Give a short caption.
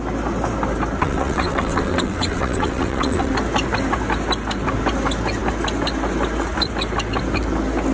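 Bulldozer's diesel engine running steadily under work, with many small clicks and knocks through it.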